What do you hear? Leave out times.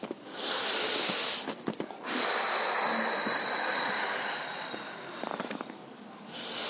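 A woman's deep breathing close to a clip-on microphone.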